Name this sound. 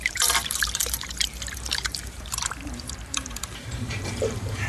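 pouring water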